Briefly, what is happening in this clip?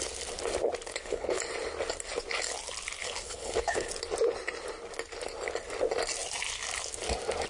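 Close-miked slurping and chewing of spicy instant noodles, an irregular run of small wet smacks and clicks from the mouth.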